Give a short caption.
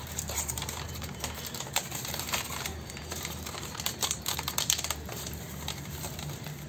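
Irregular light clicks and taps from a plastic measuring scoop and a foil cereal packet being handled over a stainless steel bowl, over a low steady hum.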